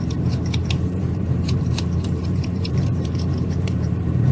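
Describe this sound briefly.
A carving knife paring small slices off a basswood ball, making quick, irregular slicing and scraping ticks. A steady low hum runs underneath.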